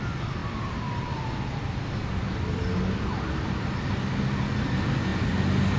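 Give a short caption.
Street traffic.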